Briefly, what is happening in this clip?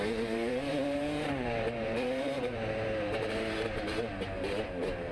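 Dirt bike engine being ridden along a trail, heard up close.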